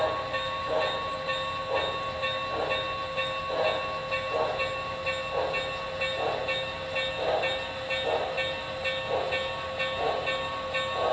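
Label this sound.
model train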